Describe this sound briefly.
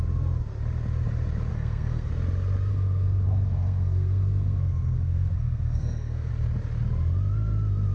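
Kawasaki Z1000's inline-four engine running while the motorcycle is ridden along, a loud steady low drone that dips and rises slightly.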